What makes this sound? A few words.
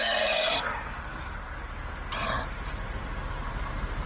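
car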